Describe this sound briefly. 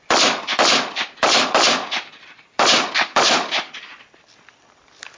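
Semi-automatic rifle fired in rapid strings. There are about a dozen sharp shots in three groups of six, four and two.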